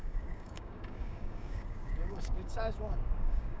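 Spinning reel being cranked while a hooked fish is fought, with a few light clicks, under a steady low rumble.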